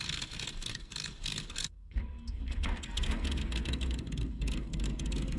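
Starter cranking the Stewart Mustang replica's V8 aero engine with a rapid clatter. About two seconds in, the engine is running with a low, steady sound and a fast ticking of firing pulses.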